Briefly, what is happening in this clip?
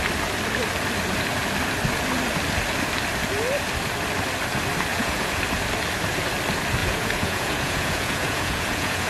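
Steady hissing outdoor ambience, with a few faint, short bird calls.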